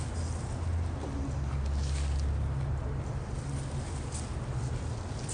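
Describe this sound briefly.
Freshly cut long grass rustling as handfuls are laid out over a rifle on a plastic sheet: a string of short, crisp rustles over a steady low rumble.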